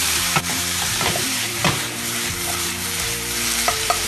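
Celery, carrot and mushrooms sizzling in a hot frying pan as they are stir-fried. The spatula knocks and scrapes against the pan several times, loudest about half a second in and again near two seconds.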